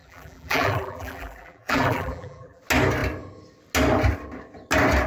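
Blows driving a machete through the sheet-steel top of a metal drum, five strikes about a second apart, the hollow drum ringing and fading after each one. This is the drum's lid being cut out to make a stove.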